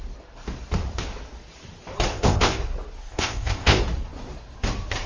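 Boxing gloves punching padded wall bags: sharp thuds landing in quick combinations of two or three, repeated several times.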